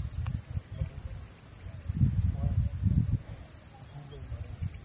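Crickets or similar insects in the grass chirring as one steady, unbroken high-pitched drone, with a low rumble beneath it.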